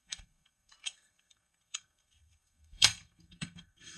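Hard plastic toy clicking and knocking against a wooden shelf as it is handled and set down: a handful of light clicks with one sharper knock about three seconds in.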